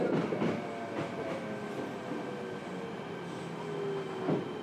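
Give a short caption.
Fukuoka City Subway 1000N series electric train heard from inside a passenger car, its motor whine falling slowly in pitch as the train slows, with a few sharp wheel clacks over rail joints.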